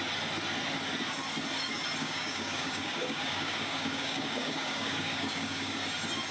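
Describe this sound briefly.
Sawmill band saw running and cutting wood: a steady motor hum and blade noise.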